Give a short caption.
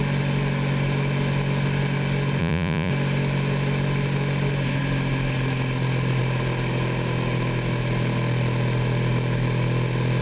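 Motorcycle engine running steadily at road speed, its pitch stepping to a new level a few times as the speed changes, over steady wind and road noise.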